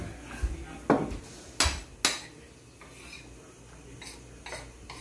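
Wooden rolling pin working dumpling dough on a stainless steel counter, knocking sharply against the metal about five times in the first two and a half seconds, then quieter handling of the dough.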